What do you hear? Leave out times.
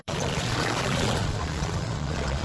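Small lake waves lapping and washing up onto a sandy shore, swelling a few times, with wind buffeting the microphone.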